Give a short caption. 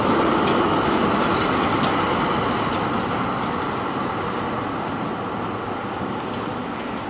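Articulated trams rolling past close by on street track, one after the other.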